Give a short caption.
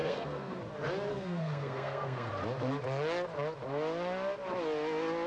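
Metro 6R4 rally car's engine revving hard through the gears as it passes and corners on a tarmac stage, its pitch swooping down and up several times.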